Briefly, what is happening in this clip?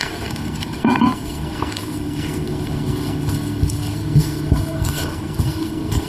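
Hands kneading soft yeast dough in a glass bowl, the bowl knocking and clinking as it is pressed and shifted.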